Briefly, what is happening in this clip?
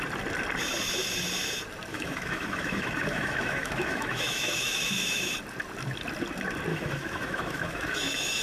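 Scuba diver breathing through a regulator, heard underwater.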